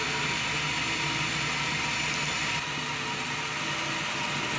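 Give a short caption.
Metal lathe running under cut, turning metal: a steady machine whir with cutting noise.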